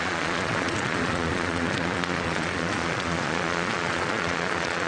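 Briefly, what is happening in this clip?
Standing ovation from a large hall audience at the close of a speech.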